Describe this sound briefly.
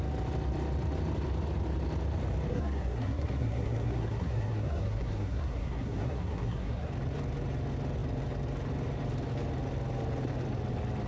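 ATV engine running at a steady pace under a heavy low rumble.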